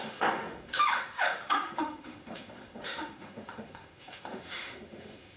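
Two women laughing and squealing, with short gasping cries, as one downs a straight shot of overproof rum and reacts to the burn. A sharp knock about half a second in.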